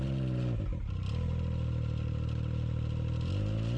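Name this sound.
UTV engine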